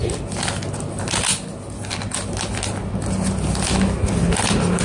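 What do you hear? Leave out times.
Plastic Rubik's cube being twisted by hand to scramble it: irregular clicks and clacks as the layers snap round, at uneven intervals.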